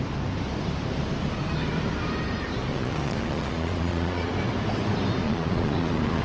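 A steady rushing noise, growing slightly louder near the end.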